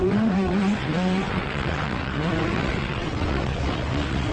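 KTM 125 two-stroke dirt bike engine revving up and down under hard riding, its pitch rising and falling with the throttle, heard from an onboard camera with wind rush.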